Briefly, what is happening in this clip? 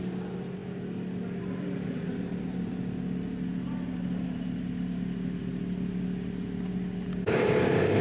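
Nissan Patrol engine working under load on a steep muddy climb, its revs rising and easing.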